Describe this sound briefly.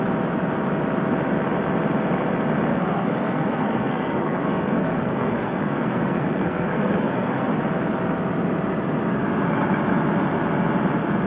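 Fresh Breeze Monster two-stroke paramotor engine and propeller running steadily at cruise power in flight, an even drone with no change in pitch.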